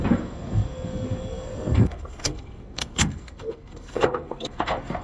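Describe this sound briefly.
A red beavertail trailer's hydraulic loading ramps lowering: a steady low hum with creaks and knocks.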